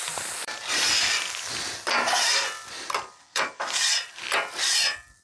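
Seltzer water sizzling and steaming on a hot steel flat-top griddle while a steel bench scraper scrapes across the cooktop in several strokes, lifting burnt-on grease.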